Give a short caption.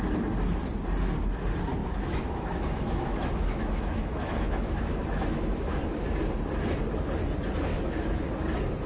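Heavy machinery running loudly and steadily: a deep rumble with a fast, dense rattling clatter.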